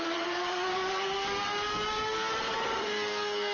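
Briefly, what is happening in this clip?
Motorcycle engine accelerating.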